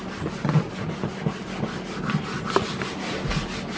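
Hands rubbing and pressing over a folded sheet of paper, a dry scuffing made of many small irregular strokes.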